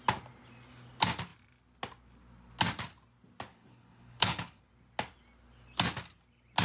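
Hammer blows on the hard plastic of a Dyson ball upright vacuum near its cleaner head: about nine sharp strikes, evenly spaced a little under a second apart.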